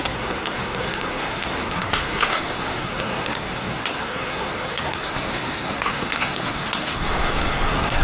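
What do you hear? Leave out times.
Wood campfire crackling.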